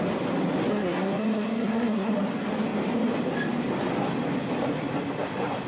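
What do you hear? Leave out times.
Running noise inside a JR KiHa 32 diesel railcar moving at speed.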